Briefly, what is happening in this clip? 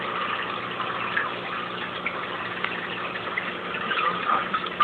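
Aquarium water trickling and bubbling, with scattered small drips and a faint steady hum from the tank's pump.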